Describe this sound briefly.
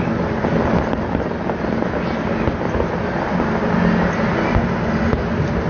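Magic Kingdom fireworks display going off: a continuous rumble with many sharp bangs and crackles throughout.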